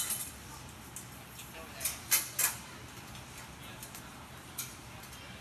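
A handful of short metallic clinks, spread unevenly, from a steel hoop obstacle knocking against its overhead bar as a climber hangs from it and works it along, over a steady low hum.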